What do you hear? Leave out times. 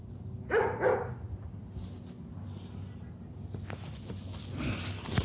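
A dog barking.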